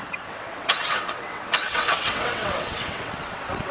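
A car engine being started: a few sharp clicks in the first couple of seconds, then a steady running noise.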